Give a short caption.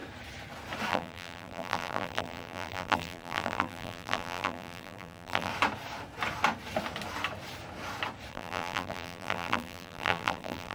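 Sewer inspection camera's push cable being fed by hand down a 3-inch ABS drain line.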